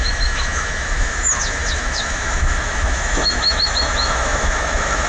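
Small bird calling: two quick runs of four or five short high chirps, with a few downward-sliding notes between them, over a faint low rumble.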